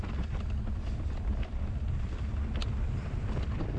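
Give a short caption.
Wind buffeting the microphone as a steady low rumble, with a few small sharp clicks.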